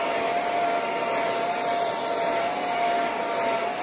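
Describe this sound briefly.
Handheld hair dryer with a comb attachment running steadily on thick natural hair: a constant airy rush with a steady whine whose pitch wavers slightly as the dryer is moved.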